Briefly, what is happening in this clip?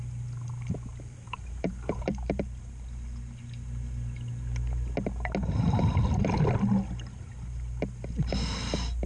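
A diver's regulator breathing underwater.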